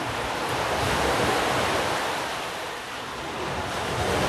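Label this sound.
ocean waves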